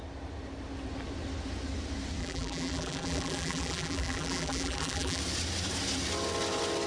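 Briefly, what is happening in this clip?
A freight train passing, with a diesel locomotive's multi-note air horn blowing three blasts.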